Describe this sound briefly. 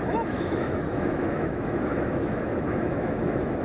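Inside a Renault Premium truck cab at motorway speed: a steady engine drone mixed with road and wind noise.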